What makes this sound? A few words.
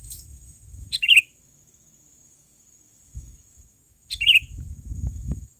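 bulbul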